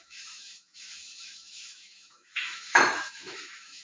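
Cookware clattering on a gas stovetop as pots are handled, with a small clink at the start and one sharp, loud clank about three seconds in.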